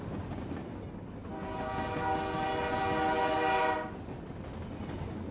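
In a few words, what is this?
train horn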